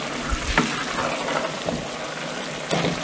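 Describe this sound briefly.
A pot of bigos, a thick pork and sauerkraut stew, simmering in a stainless steel pot with a steady faint bubbling hiss.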